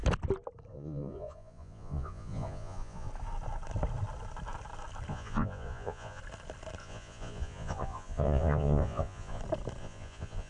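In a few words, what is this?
underwater water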